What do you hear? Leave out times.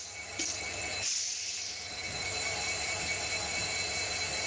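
Passenger train at a station platform.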